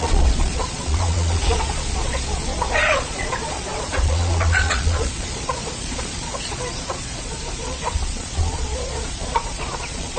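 A flock of free-range village chickens clucking, with a few sharper short calls about two and a half and four and a half seconds in. A low rumble comes and goes underneath.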